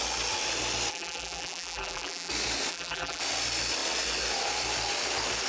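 Small electric motor of a Lego train whirring steadily with gear hiss as the train climbs an incline.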